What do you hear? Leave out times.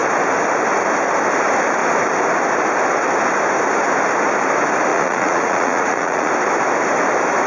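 Multi-tiered waterfall cascading over rock ledges: a steady, unbroken rush of falling water.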